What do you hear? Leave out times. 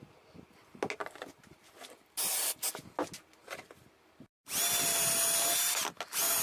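Cordless drill running in short bursts, drilling holes through a black plastic fitting into plywood. Each burst is a steady motor whine.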